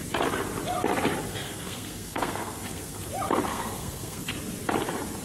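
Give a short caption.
Tennis rally.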